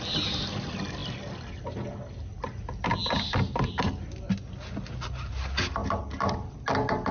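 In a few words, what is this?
pouring liquid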